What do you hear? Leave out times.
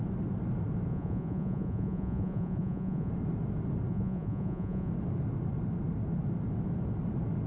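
Steady cabin drone of a Boeing 777-300ER in flight: an even mix of engine and airflow noise heard from inside the cabin.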